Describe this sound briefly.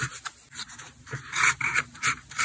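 Paper rustling and scraping in bursts as cut-out paper labels are laid onto a kraft-paper journal page and smoothed down by hand.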